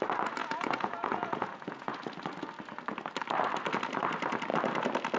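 Paintball markers firing in rapid strings of pops, several guns at once, the shots running on without a break.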